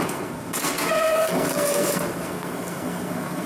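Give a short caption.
Polychem PC102 semi-automatic plastic strapping machine running a strapping cycle on the strap around a block.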